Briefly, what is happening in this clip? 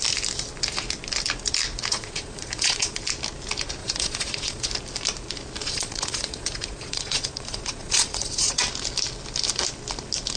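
Foil wrapper of a Magic: The Gathering booster pack crinkling and crackling irregularly as hands peel and tear it open.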